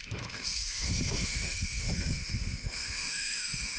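Spinning reel's drag buzzing steadily as a hooked golden perch takes line, starting about half a second in, over low knocks of handling.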